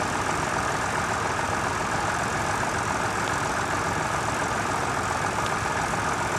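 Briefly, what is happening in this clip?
Small vintage farm tractor engines running steadily under load while ploughing.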